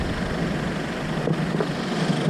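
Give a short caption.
Wind buffeting the microphone over the wash of surf breaking on the shore.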